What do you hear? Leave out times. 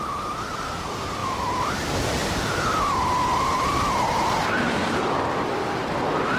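Wind buffeting a helmet-mounted camera's microphone while flying under an open parachute.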